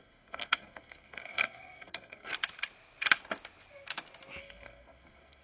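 Hand screwdriver driving a screw into a monitor stand's metal bracket: irregular small metallic clicks and ticks, with one sharper click about three seconds in.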